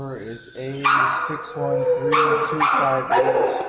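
A dog barking several times, with the barks starting about a second in and coming roughly a second apart.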